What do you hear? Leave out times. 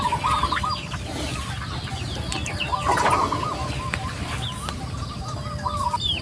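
Chickens clucking, with many short repeated calls.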